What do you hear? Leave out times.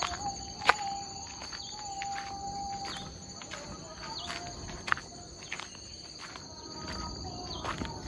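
Footsteps on a stony dirt track, with sharp scuffs and knocks at irregular intervals, over a steady high insect drone. Short falling bird chirps come now and then.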